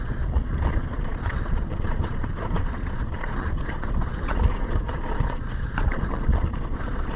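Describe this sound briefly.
Mountain bike ridden over a rough dirt trail: a dense, continuous rattle of tyres and frame over bumps, with wind buffeting the camera microphone in a low rumble.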